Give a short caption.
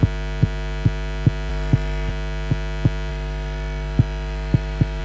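Steady electrical mains hum from the venue's sound system.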